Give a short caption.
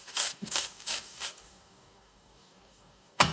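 Red onion being grated by hand on a stainless-steel grater.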